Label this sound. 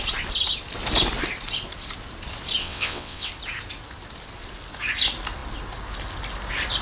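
crow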